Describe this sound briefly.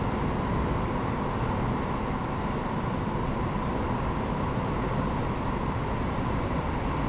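Steady, continuous interior noise of a KiHa 40 diesel railcar.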